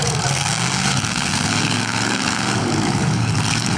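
Demolition derby car engines running loudly, one revving up with a rising pitch about two seconds in.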